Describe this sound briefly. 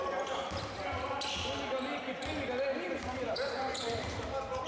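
A basketball being dribbled and bounced on a hardwood court amid players' shouts and crowd voices, echoing in a large sports hall.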